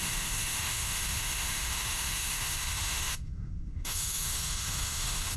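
Aerosol silly-string can spraying, a steady hiss in long bursts that breaks off for about half a second some three seconds in and again briefly near the end.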